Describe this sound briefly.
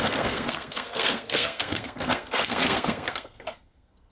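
Plastic zip-seal vacuum storage bag being pulled open and handled.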